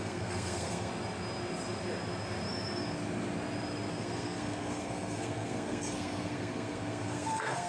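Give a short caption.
Hong Kong MTR M-train running into an underground station and slowing to a stop, heard from inside the car as a steady rolling noise with motor and brake tones.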